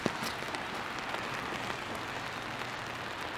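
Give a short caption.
Steady rain falling on a wet city street.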